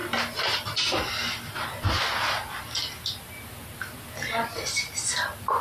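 A woman whispering softly, with a brief low thump about one and a half seconds in.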